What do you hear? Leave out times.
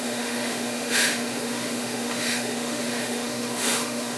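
A steady low hum of room equipment.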